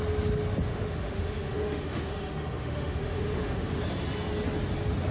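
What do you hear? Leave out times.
A narrow-gauge sugarcane train of empty steel mesh cane bins rolling past, with wheels rumbling and bins knocking on the track.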